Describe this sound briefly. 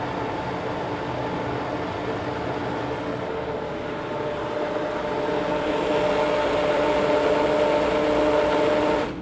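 Immersion (stick) blender motor running in a pot of softened hot peppers, puréeing them into sauce.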